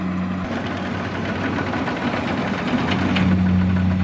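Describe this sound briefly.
Single-cylinder diesel engine of a Kubota two-wheel walk-behind tractor running hard with a rapid knocking beat as it works in deep mud.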